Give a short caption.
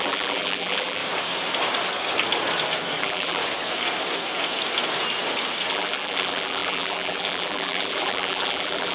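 Heavy rain pouring steadily, an even hiss of falling water.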